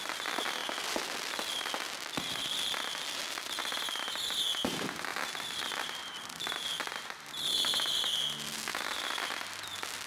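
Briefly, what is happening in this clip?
Consumer fireworks going off: a rapid, irregular series of sharp pops and crackles from aerial shots and bursts.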